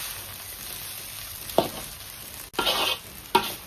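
Fried rice sizzling in a wok as a metal spatula stirs it, with a few sharp knocks of the spatula against the pan.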